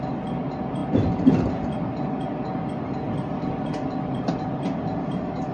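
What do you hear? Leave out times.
Inside an electric commuter train running slowly at caution speed.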